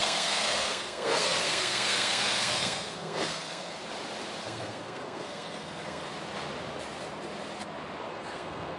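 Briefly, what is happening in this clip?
Concrete pump pushing concrete through the hose.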